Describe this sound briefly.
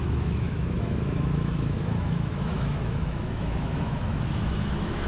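Steady street traffic noise, a continuous low rumble of passing vehicles.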